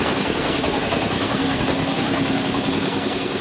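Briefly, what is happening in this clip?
The portable concrete mixer's small engine running steadily at idle, a rapid even chugging with a steady hum.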